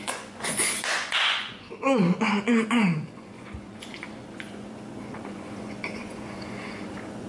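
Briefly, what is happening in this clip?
Close-up chewing of a mouthful of creamy fettuccine Alfredo.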